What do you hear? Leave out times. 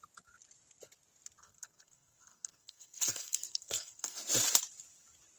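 Tree bark being scraped and torn off a trunk with the teeth: scattered small scraping clicks.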